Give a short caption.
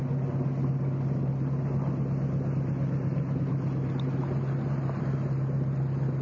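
Riverboat's engine running at a steady cruising drone, a constant low hum over the rush of water and wind as the boat moves along.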